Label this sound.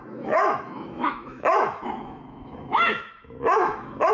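dog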